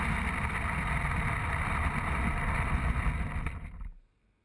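Radio-controlled car driving over concrete, heard from a camera mounted on the car: a loud, steady motor and drivetrain whine with rolling noise. It drops away to near quiet about four seconds in as the car slows and stops.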